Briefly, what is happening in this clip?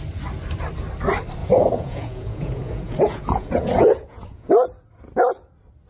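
Dog barking.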